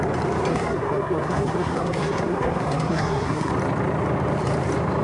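Fishing boat's engine running steadily, an even hum with water and wind noise underneath.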